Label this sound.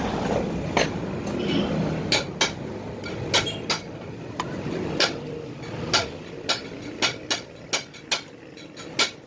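hand tools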